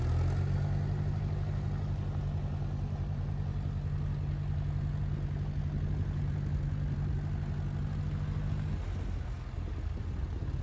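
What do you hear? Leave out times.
1963 John Deere 1010RU tractor's four-cylinder engine running as the tractor is driven.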